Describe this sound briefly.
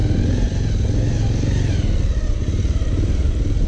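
Motorcycle engine running at low speed as the bike rides over a rough dirt and gravel track.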